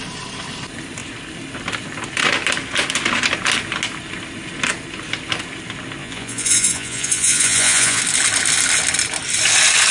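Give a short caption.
Kitchen prep sounds: a wooden spoon clinking and tapping against a glass salt jar and a glass bowl, a run of sharp clinks and knocks.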